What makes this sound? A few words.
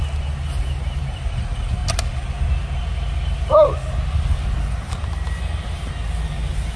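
background rumble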